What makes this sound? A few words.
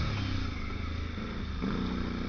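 ATV engine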